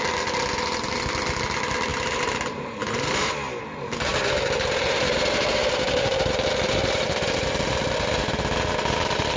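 Kawasaki H1R 500 two-stroke triple racing engine running on its stand, revved up and let fall back a couple of times about two to four seconds in, then held at a steady fast idle.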